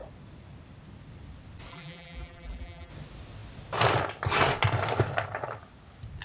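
Dried palmyra sprouts being pounded with garlic into flour in a mortar: a short run of about three loud pestle strokes about three and a half seconds in, after a faint hiss.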